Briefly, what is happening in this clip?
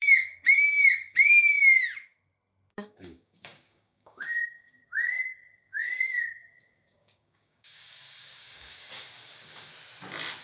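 Hand-held whistles blown in a series of blasts.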